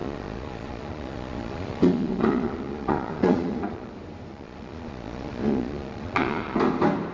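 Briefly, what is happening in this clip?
Short metal clanks and knocks at an elevator-type hydraulic press and its stainless tank: one sharp knock.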